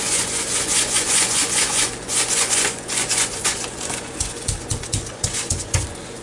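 Coarse Montreal steak seasoning shaken from a large plastic shaker jar, the granules rattling in the jar and pattering onto a raw steak. A few soft, low thumps follow about four and a half seconds in as a hand pats the seasoning into the meat.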